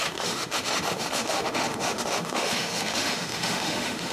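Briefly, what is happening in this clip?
Thick paper vacuum cleaner bag, packed with dirt, being opened along its top: a few sharp clicks.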